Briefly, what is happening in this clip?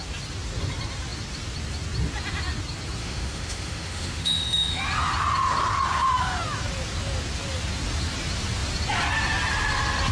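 Goats bleating: two drawn-out, wavering bleats.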